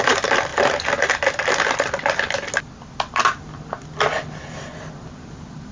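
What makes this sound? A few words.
plastic cup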